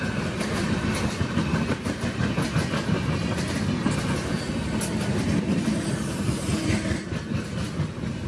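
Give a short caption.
Indian Railways LHB passenger coaches rolling past close by: a continuous rumble of wheels on rail with rapid clickety-clack ticks of wheels crossing rail joints.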